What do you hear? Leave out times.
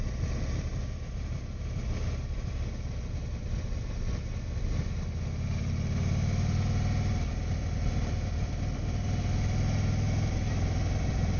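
Harley-Davidson touring motorcycle's V-twin engine running at road speed, heard from the rider's seat with wind rushing past the microphone.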